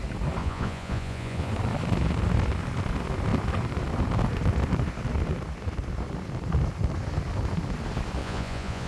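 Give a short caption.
Rough sea surf breaking and washing up a sandy beach, a continuous rushing that swells and ebbs with each wave, with wind buffeting the microphone as a low, gusty rumble underneath.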